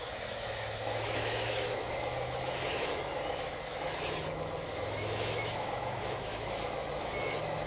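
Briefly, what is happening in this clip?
1/14-scale hydraulic RC wheel loader working: its sound unit plays a diesel-truck engine with reversing beeps that come and go, over the wavering whine of its electric hydraulic pump and drive as it reverses and lifts its bucket.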